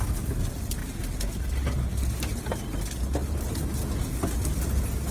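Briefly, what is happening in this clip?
A Honda being driven over rough off-road ground, heard from inside the cabin: a steady low rumble with scattered knocks and rattles.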